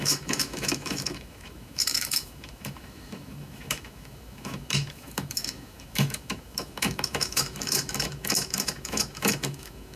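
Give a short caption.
Small screwdriver working the display-bracket screws at a laptop's hinge: irregular small clicks and taps of the tool and fingers on the plastic and metal chassis.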